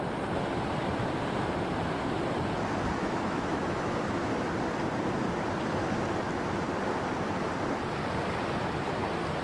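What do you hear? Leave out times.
Water of a rocky stream running over small cascades and boulders: a steady, even wash.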